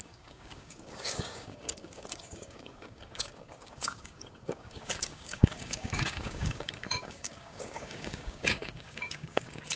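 Eating by hand: chewing mouthfuls of rice and dalma, with fingers mixing rice on the plates and scattered short clicks and taps.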